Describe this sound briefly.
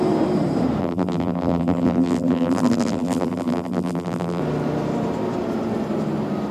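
Articulated Mercedes-Benz Citaro G C2 natural-gas city bus heard from inside the cabin, its engine pulling hard under full throttle.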